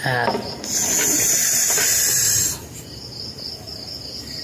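Crickets chirping in a steady pulsing rhythm, with a short vocal sound just after the start and a hissing noise from about a second in that lasts nearly two seconds.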